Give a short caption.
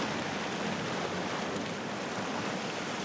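Motorboats running through choppy inlet water.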